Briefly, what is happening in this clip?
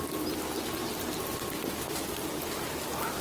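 Steady rain falling on wet leaf litter and shelter boxes, with scattered sharp drip ticks through it.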